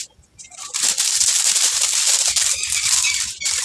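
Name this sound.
plastic sheet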